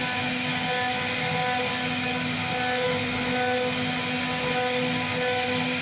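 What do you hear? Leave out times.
CNC router spindle running with its bit carving into a wooden panel: a steady whine of several pitches over the hiss of the cut.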